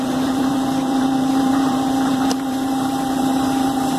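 Autec Model 260 soft-touch car wash machinery running through its undercarriage wash stage: a steady hum over the hiss of water spray.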